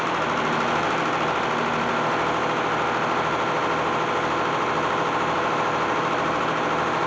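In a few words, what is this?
diesel engine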